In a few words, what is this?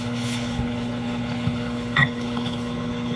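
kitchenware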